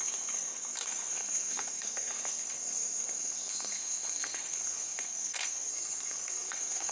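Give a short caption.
Bursts of camera shutter clicks over a steady high insect chorus.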